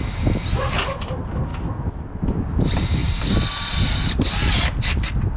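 Cordless drill driving screws into corrugated metal roofing: a short run of the motor about a second in, a longer steady whine of about a second and a half near the middle, then a few quick bursts. Wind buffets the microphone throughout as a low rumble.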